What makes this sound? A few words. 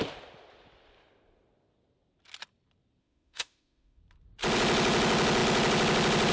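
machine gun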